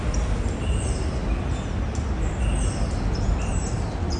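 Steady low outdoor rumble of city background noise, with faint high bird chirps and short falling whistles scattered through it.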